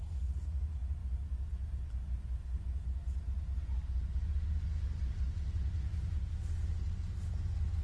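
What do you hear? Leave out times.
Steady low rumble of a CSX GE CW44AC diesel-electric locomotive working as it pulls a local freight train.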